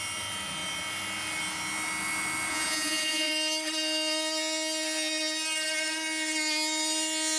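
Makita cordless oscillating multi-tool with its blade plunge-cutting into a wooden board: a steady, high buzzing whine that settles into one even pitch about two and a half seconds in.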